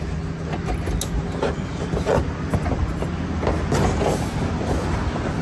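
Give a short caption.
MC4 solar cable connectors being handled and pushed together, giving scattered short clicks and plastic taps.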